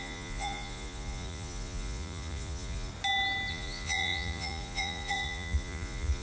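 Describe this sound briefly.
Cowbells on grazing cows clanking irregularly as the animals move, in scattered clusters of short ringing strokes.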